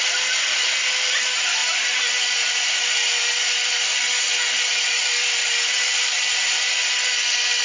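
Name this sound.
blender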